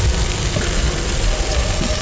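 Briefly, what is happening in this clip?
Omena (small lake fish) stewing with tomatoes and spices in a metal pot on a charcoal stove, a steady sizzling hiss with a few faint ticks, over a steady low rumble.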